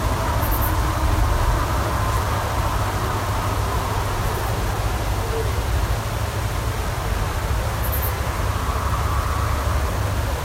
Foley, Street, Late Evening, Crickets, Dog
Ambience, Atmosphere, Barking, Crickets, Dog, Evening, Street, Village